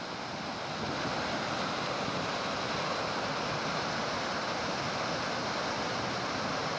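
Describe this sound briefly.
Muddy floodwater of a flash flood rushing and pouring over a drop into a desert gorge: a loud, steady roar.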